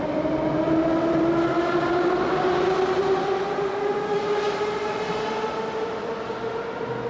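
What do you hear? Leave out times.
An 81-717/714.6 Moscow Metro train pulling away and accelerating.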